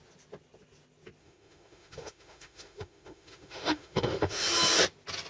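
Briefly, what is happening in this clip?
Wooden sled parts of MDF and solid wood rubbing and scraping against each other.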